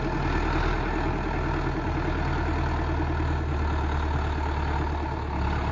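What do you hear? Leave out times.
YTO Agrimaster 4x4 tractor's diesel engine running steadily as the tractor works a front dozer blade through earth and rocks.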